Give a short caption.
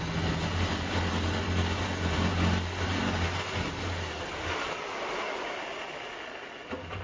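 A couple of squirts from a trigger spray bottle.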